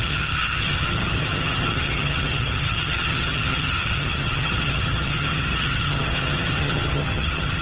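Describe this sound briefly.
Wind buffeting a GoPro's microphone during a fast downhill ski run, with a steady hiss of skis gliding and carving over packed snow.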